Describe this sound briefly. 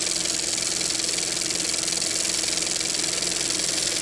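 Steady whirring clatter and hum of a film projector running.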